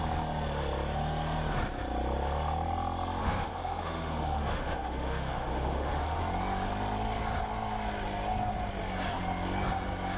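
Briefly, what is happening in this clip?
Yamaha Serow 250's single-cylinder four-stroke engine running under throttle on a dirt trail, its pitch rising and falling over and over as the rider works the throttle.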